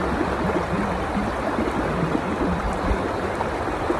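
A creek flowing, a steady, even rush of water.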